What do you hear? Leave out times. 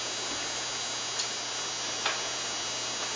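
Automated engine-rack storage buffer machinery running: a steady electrical hum under scattered clicks and clunks as the lift carriage and racks move.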